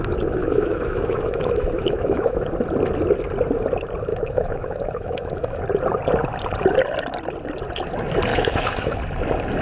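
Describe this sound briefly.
Water rushing and splashing steadily.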